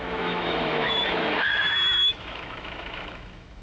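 A car driving up and slowing, its engine note falling, with a high brake squeal over the last moments before the sound cuts off a little over two seconds in. A fainter steady hum follows.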